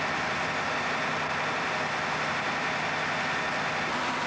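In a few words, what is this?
fire engine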